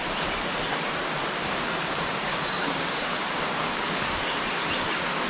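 Steady rushing outdoor ambience along a woodland trail, with a few faint bird chirps about two and a half seconds in.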